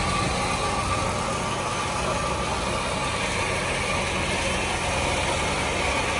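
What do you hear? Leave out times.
Mahindra 475 DI tractor's diesel engine running steadily as it drives a paddy thresher, with the thresher's drum churning through rice sheaves as they are fed in. The result is a continuous mechanical drone.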